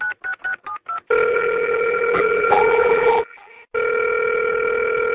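Telephone call being placed: a quick run of about nine touch-tone keypad beeps, then the ringing tone on the line, two long rings with a short break between them.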